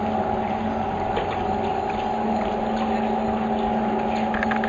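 Small open boat's motor running at a steady speed: a constant, even hum.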